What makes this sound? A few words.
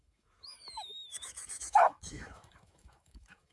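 dog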